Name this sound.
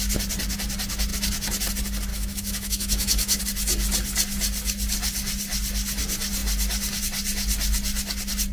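sanding sponge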